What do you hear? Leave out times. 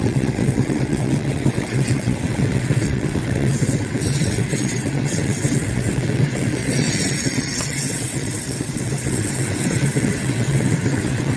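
A 3TE10UK three-section diesel locomotive passes close by under power.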